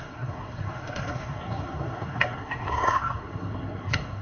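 Metal ladle stirring thick curry gravy in a metal pot, with a few sharp clinks of the ladle against the pot and a wet stirring noise about three seconds in.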